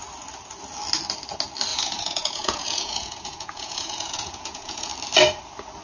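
Tempered glass screen protector being peeled off a Google Pixel 6's screen: a dense crackle of fine ticks as the adhesive lets go, ending in one sharp snap about five seconds in.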